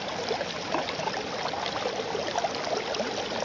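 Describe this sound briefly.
Shallow river rapids running over rocks, with water pouring steadily through a gold-prospecting sluice box set in the current.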